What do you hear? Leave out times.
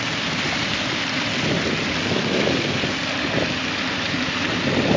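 Wind buffeting the microphone outdoors.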